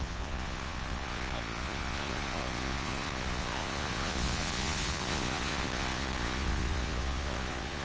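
Steady street traffic noise with a low rumble, swelling as a vehicle passes around the middle, with faint voices underneath.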